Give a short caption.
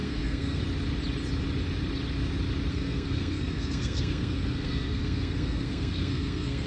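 A steady engine drone with a constant low hum runs throughout, with birds chirping now and then.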